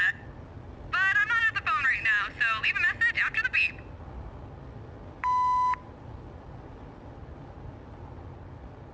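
A phone call over a vehicle's low road rumble: a warbling, garbled recorded voice, then a single steady beep lasting about half a second, five and a half seconds in, the voicemail tone that signals the start of recording.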